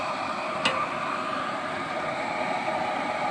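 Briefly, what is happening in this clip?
Potato slices deep-frying in a wok of hot oil, a steady sizzle, with a few sharp clicks of a metal ladle against the wok.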